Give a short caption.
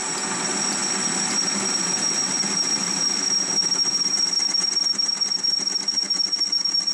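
Metal lathe turning a rusty steel faceplate, the tool cutting it with a steady high whistle over the running machine.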